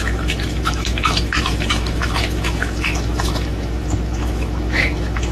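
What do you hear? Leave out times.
Welsh corgi chewing and crunching into a whole raw chicken, bones and all.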